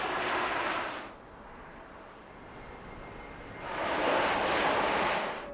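Jet airliner engines: two loud surges of rushing roar about four seconds apart, with a quieter stretch between them in which a faint steady engine whine remains.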